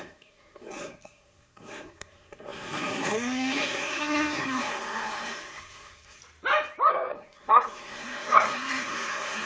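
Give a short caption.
A dog whining and yelping: long drawn-out cries that slide up and down in pitch, alternating with runs of short, quick yips.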